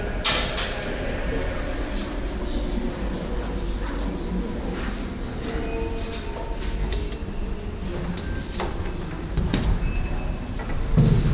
Inside the cathedral Notre Dame. The sound of monk singing and steps of visitors and banging of the doors.
international city scapes - topographic field recordings and social ambiences